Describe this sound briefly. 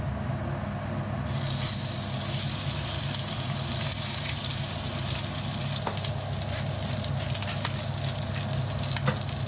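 Squid strips sizzling in hot oil in a frying pan.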